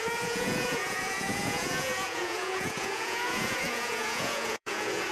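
Several Formula One cars' 2.4-litre V8 engines screaming past at high revs, several pitches sliding up and down over one another. The sound cuts out for an instant near the end.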